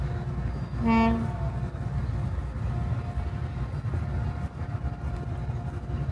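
A single short horn toot about a second in, over a steady low rumble.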